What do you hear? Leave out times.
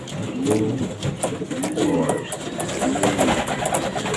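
Racing pigeons cooing.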